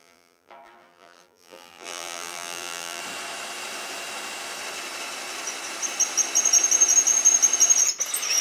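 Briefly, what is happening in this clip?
Cordless drill with a 3/8 in bit drilling into steel through the holes of a clamped mounting plate, only deep enough to spot the hole centres.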